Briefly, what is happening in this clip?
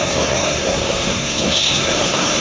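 Roundhouse Fowler live-steam G-scale locomotive and its freight wagons running by on garden-railway track: a steady steam hiss, with no chuffing because the engine has no chuffer fitted, over the rattle and clicking of small wheels on the rails. The sound grows louder as the train comes up and passes.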